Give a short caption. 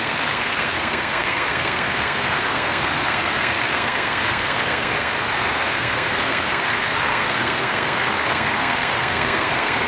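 Rain falling steadily on a street, a dense, even hiss.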